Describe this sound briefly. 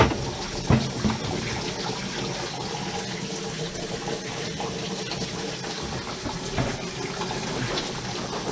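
Cordless Milwaukee M12 Hackzall reciprocating saw cutting through a drain stack pipe.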